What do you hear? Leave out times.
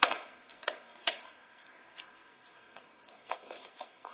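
Rottweiler gnawing and chewing a raw lamb shank: irregular sharp clicks and wet crunches of teeth on meat and bone.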